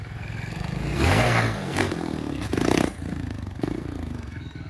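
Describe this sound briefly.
Trials motorcycle engines revving in repeated throttle blips, the pitch rising and falling with each burst as the bikes are ridden over obstacles.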